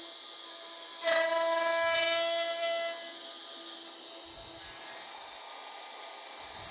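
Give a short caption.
DeWalt plunge router running at full speed with a steady high whine.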